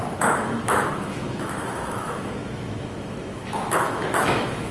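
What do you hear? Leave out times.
Table tennis ball clicking off paddles and the JOOLA table.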